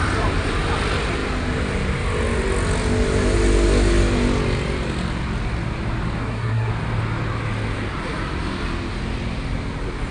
Linsen S. Rd., Taipei City - walking on the Road
walking on the Road
Binaural recordings